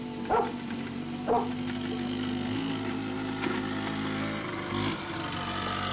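A small scooter engine running steadily as the scooter rides down a gravel track. Early on, two short barks about a second apart cut through it.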